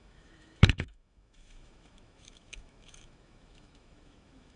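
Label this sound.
riding mower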